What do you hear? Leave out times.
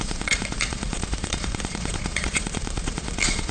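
Scattered light clicks and small knocks of a USB plug and cable being handled and pushed into a power bank, as a USB LED strip is connected.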